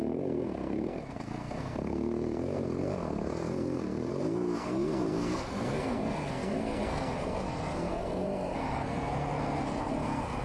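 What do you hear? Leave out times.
Yamaha WR450F's 450 cc single-cylinder four-stroke engine under way. Its revs rise and fall again and again as the throttle is worked.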